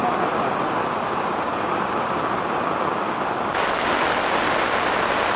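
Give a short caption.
Heavy rain falling hard, a dense patter of drops.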